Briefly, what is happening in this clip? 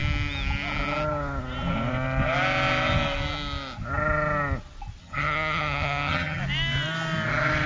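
A large flock of sheep bleating, many calls overlapping one after another with only brief lulls.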